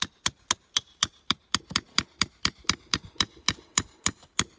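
Hand hammer striking a steel chisel in quick, even taps, about four a second, each with a slight metallic ring, chipping at crumbly volcanic tuff around an augite crystal.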